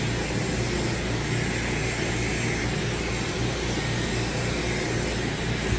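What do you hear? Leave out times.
Dyson hair dryer with a narrow concentrator nozzle running steadily on a strong airflow, blowing through wet hair.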